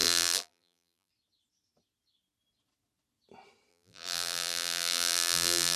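18-volt cordless drill running in two short bursts as it bores small screw holes through a plastic dashboard panel: the first burst stops under half a second in, the second runs for about two seconds near the end.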